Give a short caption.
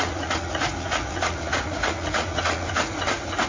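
Chaff-cutting machine chopping straw.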